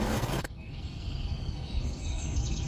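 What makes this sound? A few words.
birds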